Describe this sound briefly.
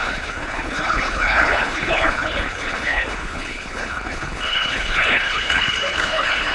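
Many overlapping voices chattering at once: a crowd in a large tournament hall.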